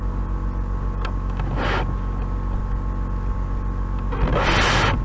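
Steady electrical mains hum under a pause in the narration, with a short hissy burst about one and a half seconds in, a longer, louder one near the end, and a faint click just before the end.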